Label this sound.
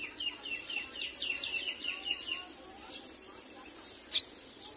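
baby bird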